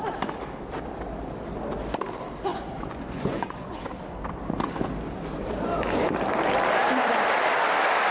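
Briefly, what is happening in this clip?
Tennis rally on a grass court.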